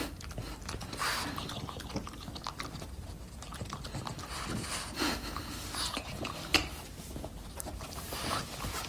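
Boston terrier chewing a treat: faint, irregular crunching and mouth clicks.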